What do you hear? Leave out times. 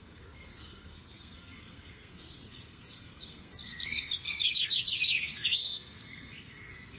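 Songbirds singing.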